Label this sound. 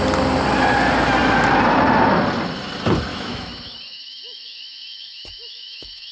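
car door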